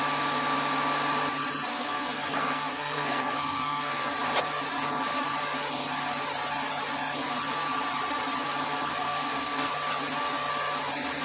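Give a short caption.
Small electric vacuum pump running steadily, a constant hum with a high whine, pulling vacuum on the bagged laminate to draw epoxy resin through it during vacuum infusion.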